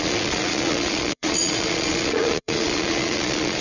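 Steady room hum with a faint constant tone, cut by brief silent dropouts about every second and a quarter. A short faint sound comes about two and a half seconds in.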